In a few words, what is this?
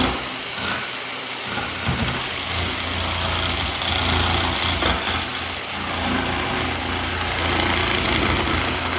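jigsaw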